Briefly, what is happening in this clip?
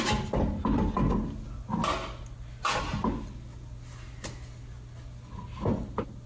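Knocks, scrapes and light metallic clicks as wheel bolts are started by hand in an alloy wheel sitting on the hub.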